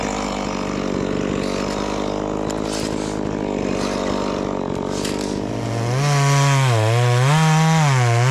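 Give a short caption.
Stihl chainsaw idling.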